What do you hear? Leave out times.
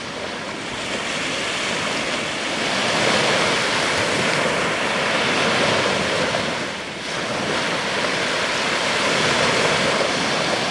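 Small sea waves washing onto the shore.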